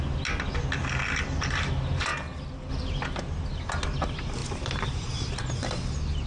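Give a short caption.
Light clicks and clinks of small metal carburetor parts and seals being handled.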